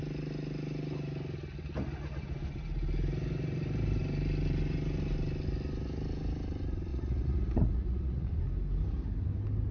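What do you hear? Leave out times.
Motor vehicle engine running steadily at crawling speed, a low drone that eases for a moment part way through.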